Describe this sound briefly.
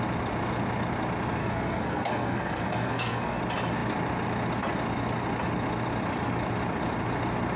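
Volvo FM 330 skip-loader truck's diesel engine idling steadily.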